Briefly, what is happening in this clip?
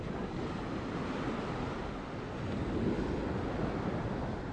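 Sea waves breaking and washing up a sandy beach.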